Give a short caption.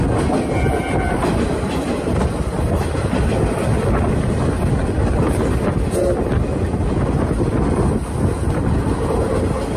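Steam-hauled passenger train running along the track, heard from inside a coach: a steady rolling rumble with wheels clacking over the rail joints.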